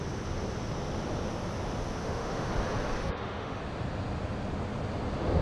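Waterfall cascading over rocks: a steady, loud rush of water.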